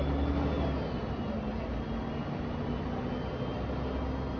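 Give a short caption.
Interior sound of a 1999 Mercedes-Benz O405NH city bus driving: the rear-mounted engine and drivetrain running with a steady low rumble and a high whine.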